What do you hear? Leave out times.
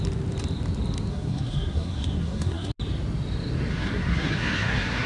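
Insects chirping, a short high chirp repeated at an even pace over a steady low background rumble.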